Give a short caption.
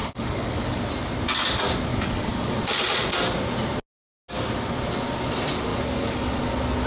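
Electromechanical telephone switching equipment at work.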